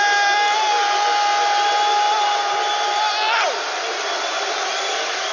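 A man's long shout into a microphone, held on one high pitch for about four seconds and then dropping away, over a crowd of men cheering and shouting.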